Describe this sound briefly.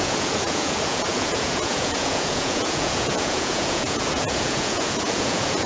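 Steady rushing of water from a waterfall and its rocky stream, an even, unbroken hiss.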